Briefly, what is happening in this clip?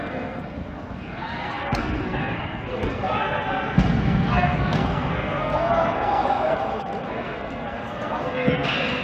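Dodgeballs bouncing and thudding on a hard gym floor, repeated impacts among many players' overlapping voices and calls, echoing in a large sports hall.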